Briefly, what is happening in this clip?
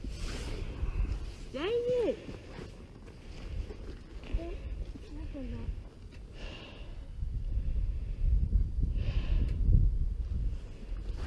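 Low, fluctuating rumble of wind on the microphone, with a few short breath-like hisses.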